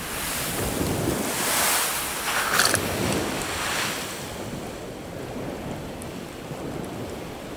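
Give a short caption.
Heavy storm surf: waves breaking and washing up the beach, swelling louder in repeated surges, with wind buffeting the microphone.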